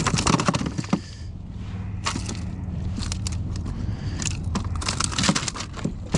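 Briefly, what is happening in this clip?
Irregular clicks and knocks as a yellow jack is unhooked on a plastic kayak deck.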